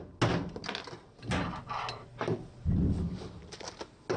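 Nylon hammer striking a long screwdriver, four sharp blows about a second apart with a duller thud between the third and fourth. The blows are driving the drive bearing and shaft seal out of a Fisher & Paykel direct-drive washing machine's bearing housing.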